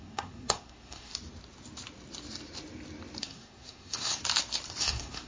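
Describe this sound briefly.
Plastic tampon wrappers and packaging crinkling in the hands.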